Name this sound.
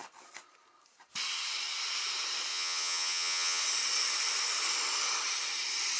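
compressed air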